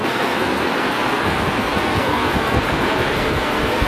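Air buffeting the camera microphone: a steady hiss with an uneven low rumble that grows stronger after about a second and a half.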